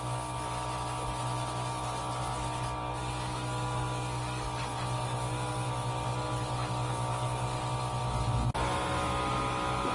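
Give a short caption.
Steady electrical hum throughout.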